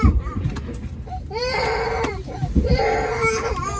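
A young child crying on board an airliner in long, high wails, two long ones in a row in the middle, over the steady low hum of the aircraft cabin.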